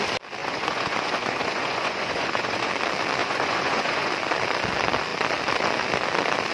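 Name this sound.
rain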